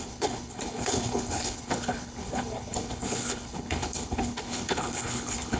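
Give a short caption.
Scattered light clicks and taps of hands handling wiring and plastic at a wall-mounted fire alarm cellular communicator, over a faint steady hum.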